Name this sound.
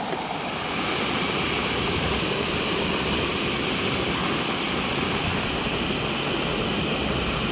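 gas stove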